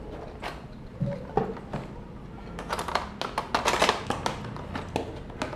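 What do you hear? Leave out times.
Clicks, taps and knocks of craft tools and small objects being handled and set down on a worktable.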